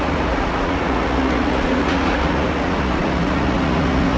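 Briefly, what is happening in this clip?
Road traffic: a steady hum of car engines and tyres, with passing vehicles.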